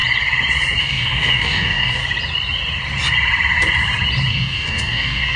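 A steady chorus of calling frogs: a continuous pulsing trill in two close high pitches, with a few faint clicks.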